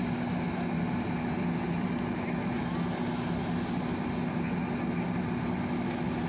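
Fire truck diesel engine running steadily, a constant low hum under an even wash of mechanical noise.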